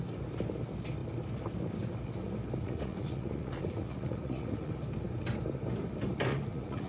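Electric glass kettle at a full boil, its vinegar-and-water descaling solution bubbling with a steady rumble and faint crackle. A single sharp click near the end.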